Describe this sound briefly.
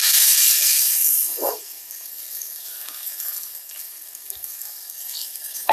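Pieces of pork sizzling as they go into hot oil in a wok.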